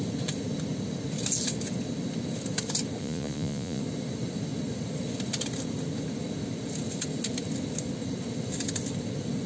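Small knife cutting vegetables held in the hand: a few crisp, irregular clicks as the blade snicks through, over a steady low hum.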